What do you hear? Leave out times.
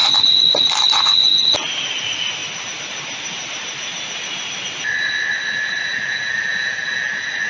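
Insects trilling in a steady, high-pitched chorus.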